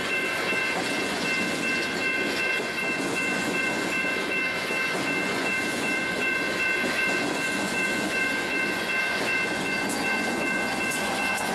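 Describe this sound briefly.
Empty open-top coal hopper cars of a BNSF freight train rolling past: steady rumble and clatter of steel wheels on rail, with a steady high-pitched whine running through it.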